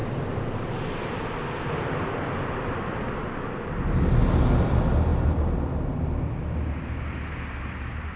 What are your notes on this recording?
Recording of the technical tunnel of the Polleur bridge : I'm not on the motorway but below, not on the bridge but inside. Reverb makes very noisy and unpleasant low-pitched explosions. It's a foretaste of hell, in particular with trucks shelling. 8:35 mn, will we survive to the truck ? This bridge is entirely made of steel and it's just about my favorite places. Let's go to die now, bombing raid hang over.